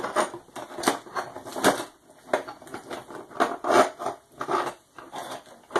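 Irregular clicks and knocks of small metal tools and parts being handled on a wooden desk, a sharp tap every half second or so.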